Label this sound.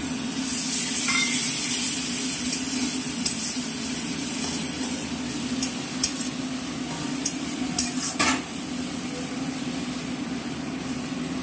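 frying pan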